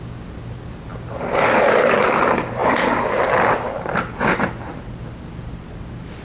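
Small plastic toy car pushed along a hardwood floor: a rolling scrape of its wheels lasting about a second, then several sharp clicks and knocks as it is handled and let go.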